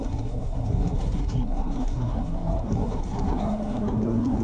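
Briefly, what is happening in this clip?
Honda Civic rally car's engine heard from inside the cabin, climbing in pitch under hard acceleration and dropping back at each gear change or lift, several times over. Tyre noise on gravel and sharp clicks of stones hitting the car run beneath it.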